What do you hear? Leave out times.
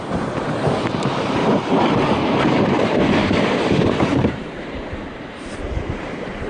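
Wind buffeting the microphone.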